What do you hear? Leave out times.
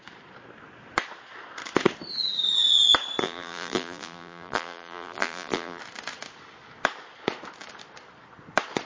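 Fireworks going off.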